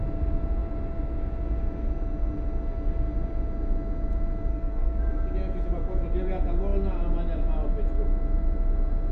Staničné námestie, Košice-Staré Mesto, Slovakia - Trains at Košice Station
Train to Bratislava headed by diesel locomotive is leaving the station. Electric locomotive idling at the same platform. Short communication of station dispatcher and station announcement.